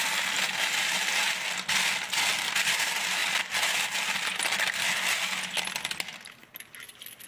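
Brass cartridge cases clinking and rattling against each other as a gloved hand scrubs them in a bowl of soapy cleaning water. The dense clatter eases off about six seconds in.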